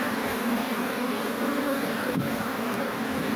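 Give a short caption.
Honey bees buzzing steadily around an opened hive. A few sharp knocks.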